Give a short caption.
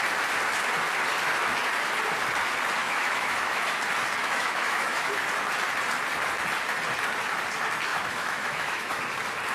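Audience applauding: near silence.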